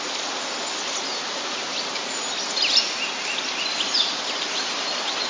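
Outdoor field ambience: a steady hiss with faint, brief bird chirps scattered through it, one a little louder about two and a half seconds in.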